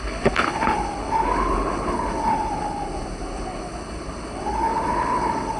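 Strong wind whistling through a gap: a single thin tone that rises and falls slowly and unevenly, fading and returning. A sharp click sounds about half a second in, with a weaker one just after.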